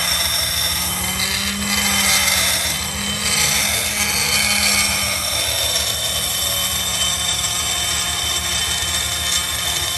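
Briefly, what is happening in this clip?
Small hand-held rotary grinder running, its bit grinding inside the ports of a motorcycle cylinder being ported.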